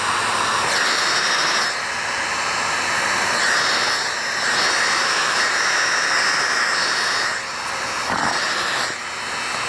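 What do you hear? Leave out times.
Corded electric heat gun running steadily, its fan blowing a continuous airy rush with brief dips in loudness now and then. It is warming vinyl wrap film so the film conforms and tacks down around a curved grille edge.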